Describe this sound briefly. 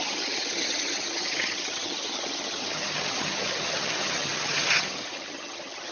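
Small waterfall splashing steadily as it falls over rock ledges.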